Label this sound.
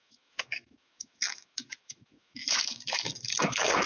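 card pack wrapper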